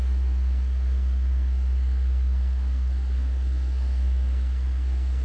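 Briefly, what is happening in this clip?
Diesel engine of a loaded river cargo barge running under power as it pulls out of a lock, a deep steady drone.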